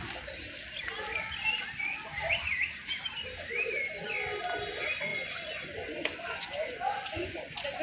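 Small birds chirping and singing, a busy run of short rising and falling whistles, over a low murmur of voices.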